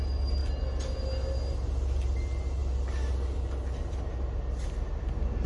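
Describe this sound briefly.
A train running on the tracks.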